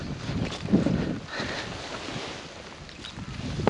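Wind buffeting the microphone: an uneven rumbling gusting that eases off towards the end.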